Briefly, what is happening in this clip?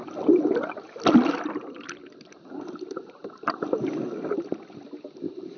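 Muffled underwater water noise heard through a submerged camera.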